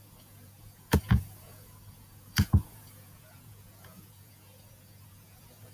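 Two clicks of an Acer Chromebook 11's touchpad, each a sharp click-clack pair, about a second and a half apart. A faint steady low hum runs underneath.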